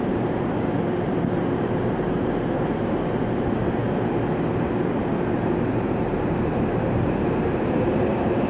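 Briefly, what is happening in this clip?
Electric commuter train pulling away on the next track.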